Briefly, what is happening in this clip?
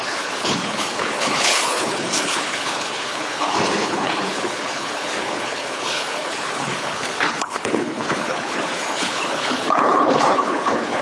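Bowling ball delivered onto the lane with a knock, rolling.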